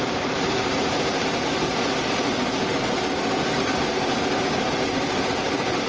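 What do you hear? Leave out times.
Steam tank locomotive running steadily along the line: a continuous mechanical clatter of running gear and wheels on rail, with a hiss of steam.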